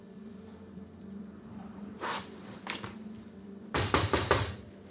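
Rapid loud banging on a door, a burst of about five strikes about four seconds in, after two softer thuds a little earlier, over a low steady hum.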